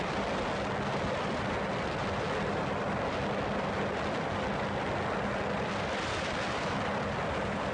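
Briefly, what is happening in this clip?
Sea-Doo RXT-X 260 RS jet ski's supercharged Rotax three-cylinder engine idling low and steady.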